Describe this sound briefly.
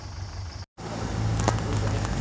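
Truck engine idling with a steady pulsing low rumble.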